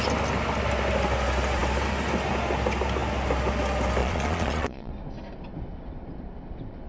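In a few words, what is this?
heavy machinery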